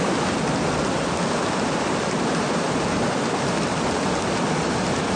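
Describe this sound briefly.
Muddy water rushing steadily through the breach channel of a model landslide dam built of gravel and soil.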